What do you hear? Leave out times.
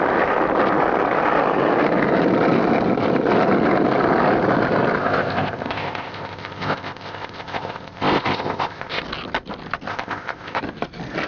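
Skateboard wheels rolling over rough tarmac in a steady rumble.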